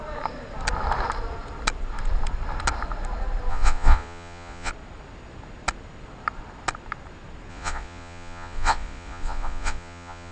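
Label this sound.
clicking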